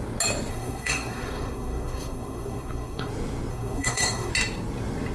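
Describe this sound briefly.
A spoon tapping and clinking against a pot and a plate while scooping out cooked quinoa.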